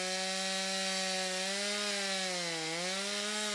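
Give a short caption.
Chainsaw revved in a few quick blips.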